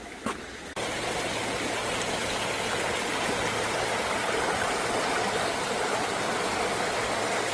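Shallow stream running over stones and gravel riffles: a steady, even rush of water. It starts suddenly about a second in, after a quieter stretch with a single knock.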